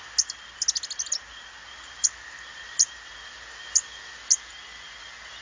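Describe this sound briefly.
Wetland wildlife chorus: a steady hazy background chorus with many short, sharp, very high-pitched chirps scattered irregularly throughout, some coming in quick clusters.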